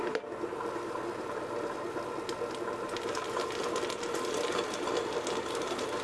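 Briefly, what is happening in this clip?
Stone melanger running, its rollers turning and grinding chocolate in a stainless steel drum: a steady mechanical hum and rattle.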